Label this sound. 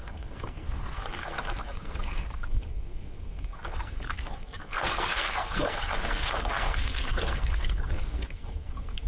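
water splashing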